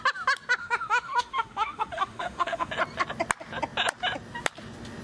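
Two young women laughing hard, in squeaky, breathy giggles that run on with short gasps between them.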